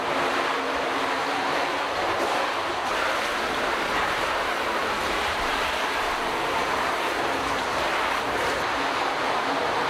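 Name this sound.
shower spray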